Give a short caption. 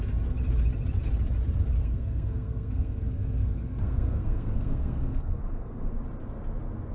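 Steady rumble of a Scania double-decker coach under way, heard from inside the passenger cabin: engine drone and road noise.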